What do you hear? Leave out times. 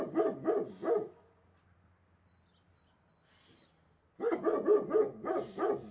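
German Shepherd barking in rapid volleys.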